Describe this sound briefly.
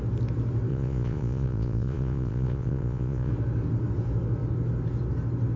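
Indistinct audience murmur over a steady low hum, slowly growing louder.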